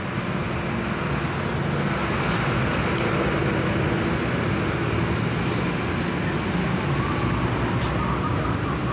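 Steady hum of road traffic, an even background rumble with no distinct events.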